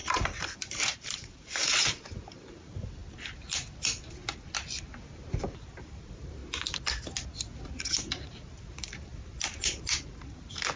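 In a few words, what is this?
nail cutters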